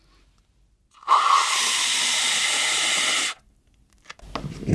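Aerosol whipped-cream can spraying cream straight into the mouth: a steady hiss of about two seconds, starting a little over half a second in and cutting off suddenly.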